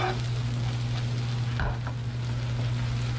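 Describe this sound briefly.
Garlic and cilantro in butter sizzling steadily in a nonstick frying pan as they are stirred with a spatula, with a few short clacks of the spatula against the pan.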